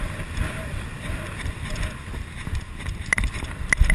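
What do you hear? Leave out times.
Wind buffeting the microphone of a chest-mounted GoPro HD2 during a fast bicycle ride, over a steady low rumble of tyres on pavement.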